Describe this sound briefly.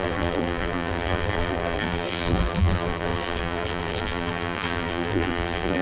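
Socket ratchet wrench clicking as bolts are run down into a steel bracket.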